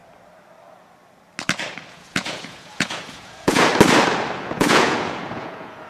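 Fireworks going off: about seven sharp bangs in just over three seconds, beginning about one and a half seconds in, each trailing a long rolling echo.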